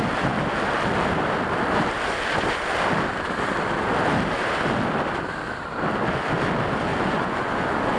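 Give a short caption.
Wind rushing over the microphone of a camera mounted on a flying RC model airplane's wing, swelling and dipping.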